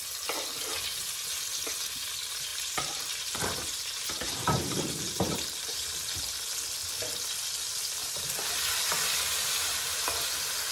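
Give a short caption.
Chopped fresh tomatoes sizzling in hot olive oil in a frying pan, stirred with a wooden spatula.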